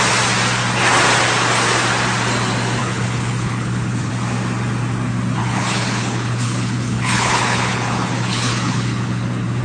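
A steady low machinery hum fills the indoor pool room. Over it comes the swish and splash of a swimmer's strokes, swelling and fading irregularly.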